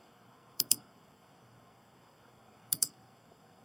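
Two quick pairs of computer mouse clicks, one about a second in and another near three seconds, with near silence around them.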